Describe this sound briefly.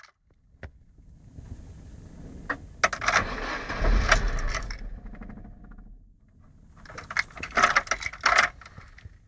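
Car keys jangling and clicking at the ignition in three bursts, with a few single clicks between, over the low rumble of the car's engine.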